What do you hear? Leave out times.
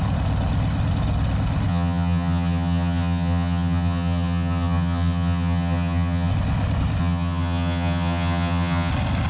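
Pratt & Whitney radial engines of AT-11 and T-6 warbird trainers running with propellers turning: a loud, steady, deep drone.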